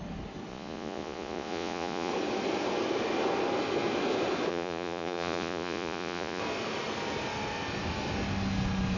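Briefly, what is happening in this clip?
A vehicle driving on asphalt.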